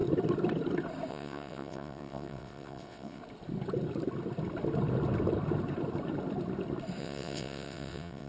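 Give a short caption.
Muffled water noise heard underwater.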